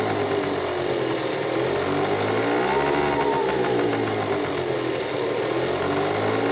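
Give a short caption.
Scooter engine running on its centre stand in a test run after the variator cover has been refitted.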